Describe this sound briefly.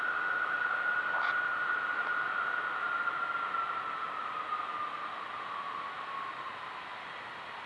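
Jet engines of a Boeing 737-800 (CFM56-7B turbofans) running at raised power, a steady high fan whine over a rushing jet noise, blowing snow off the ground behind the aircraft.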